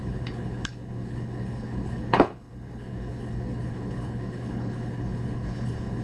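A few light metal clicks, then a single sharp metal clunk about two and a half seconds in, as parts of a Clausing lathe apron are handled and fitted, over a steady low shop hum.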